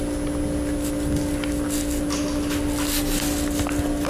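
Soft rustling and a few faint clicks as fingers handle and press a cotton-cord macramé heart onto a burlap-covered board, over a steady low hum.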